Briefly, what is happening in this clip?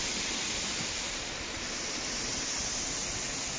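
Water jets of an automatic car wash spraying over the car, heard from inside the cabin as a steady rushing hiss of water on the glass and body.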